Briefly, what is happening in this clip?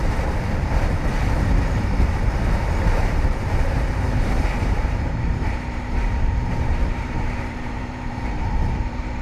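Steady rushing wind noise on a helmet-mounted mic with a Kawasaki ZX-10R's inline-four engine running underneath at riding speed.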